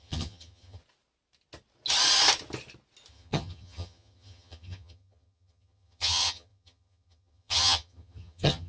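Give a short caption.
A power drill run in several short bursts, with a few sharp clacks of metal and plastic parts being handled on the bench.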